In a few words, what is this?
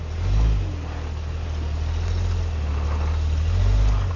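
SUV engine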